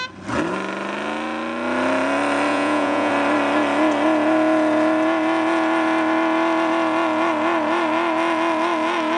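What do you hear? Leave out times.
Off-road buggy's engine held at full throttle and high revs while its tyres spin, pulling against a tethered wheel loader.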